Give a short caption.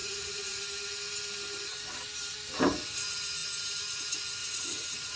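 Angle grinder abrading the vise body: a steady high whine with hiss.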